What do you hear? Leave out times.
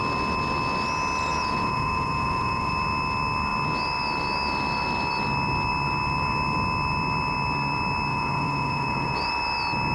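RC airplane's motor and propeller picked up by a camera mounted on the plane.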